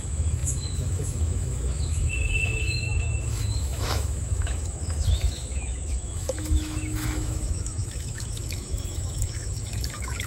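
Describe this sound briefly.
Water splashing, trickling and being poured as freshwater snails are rubbed clean by hand in a steel plate, with small clicks of shells against the metal, over a steady low rumble. A few short bird chirps sound early on.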